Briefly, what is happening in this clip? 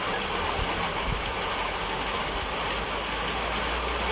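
Steady, even hiss of outdoor background noise with a faint low rumble underneath.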